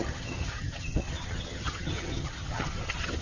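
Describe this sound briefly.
A steady, high-pitched chorus of insects, with scattered footsteps on a dirt forest trail.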